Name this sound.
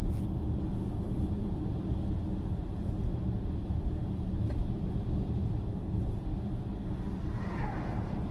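car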